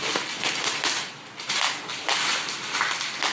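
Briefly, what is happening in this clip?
A sheet of bubble wrap crinkling under a raccoon's handling, with many sharp pops at irregular intervals as the bubbles burst.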